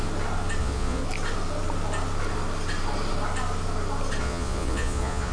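Small quartz clock movement ticking faintly, light separate ticks over a low steady hum.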